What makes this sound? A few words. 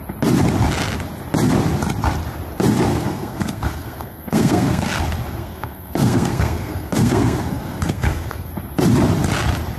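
firework cake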